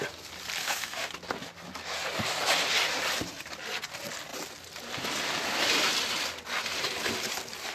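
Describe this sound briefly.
Rough scraping and rubbing strokes against a textured render wall, coming in irregular runs.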